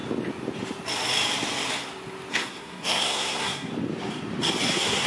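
EP07 electric locomotive approaching on the line, a steady low rumble of the locomotive running on the rails, with a high hiss that swells and drops away about every second.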